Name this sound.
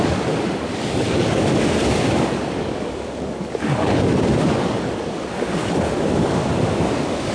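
rushing noise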